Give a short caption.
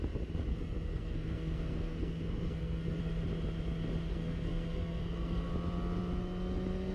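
Yamaha inline-four sport bike heard from on board, running steadily at road speed with wind rush.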